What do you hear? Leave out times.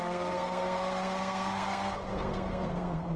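Interior sound of a roughly 514 wheel-horsepower Subaru STi race car's turbocharged flat-four engine on a hot lap.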